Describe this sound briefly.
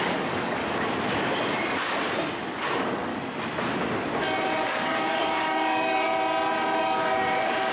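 Ferromex freight locomotive's air horn sounding a multi-note chord.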